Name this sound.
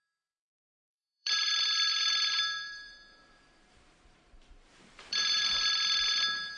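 telephone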